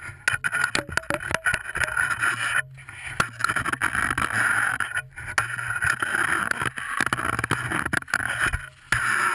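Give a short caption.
Skis scraping and hissing over packed snow, with a low wind rumble on the action camera's microphone.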